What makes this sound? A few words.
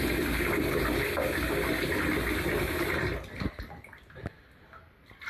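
bathtub faucet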